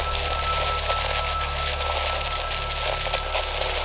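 A steady low drone with an even hiss over it, and a thin high tone that fades out about halfway through.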